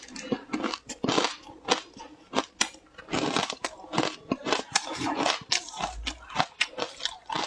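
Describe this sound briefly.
Frozen shaved ice coated in matcha powder being bitten and chewed: a dense run of crisp ice crunches close to a clip-on microphone, with brief pauses between mouthfuls.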